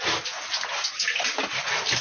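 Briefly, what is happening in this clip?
Footsteps wading through shallow water, an irregular run of splashes and sloshes with each step.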